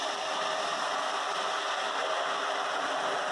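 Loud, steady sizzling of hot frying oil with about 100 ml of water just added, the water boiling off in the oil around frying sweet potato pieces.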